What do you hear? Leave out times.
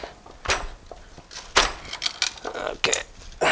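Metal hand tools and parts clinking and knocking against the ATV's frame and front differential: about five sharp clanks.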